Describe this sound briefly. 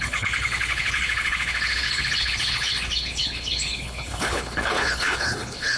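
Songbirds singing.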